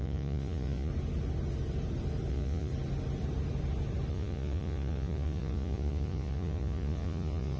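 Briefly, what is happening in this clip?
Helicopter engine and rotor running at a steady drone in flight, heard from inside the cabin. The sound stays constant, with a low hum and a few steady higher tones over a rushing noise.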